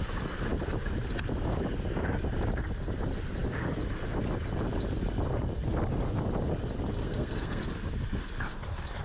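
Heavy wind buffeting the camera microphone of a rider at speed on a race stage, over a continuous rumble from the ride.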